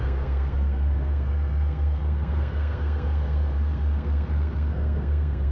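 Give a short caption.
Towboat's engine running steadily under load while towing a large motor yacht on a line.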